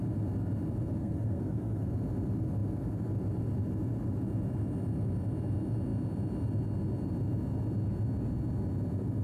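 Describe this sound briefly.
Lycoming ALF 502 turbofan engines of a BAe 146-100 at takeoff power, heard inside the cabin beside the engine during lift-off and climb: a loud, steady roar with a thin whine on top.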